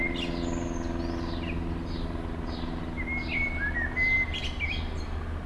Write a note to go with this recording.
just a quiet place ? Captation : ZOOMH6